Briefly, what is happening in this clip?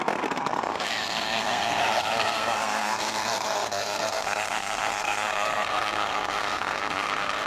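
Racing long-tail boat engines running hard at high revs.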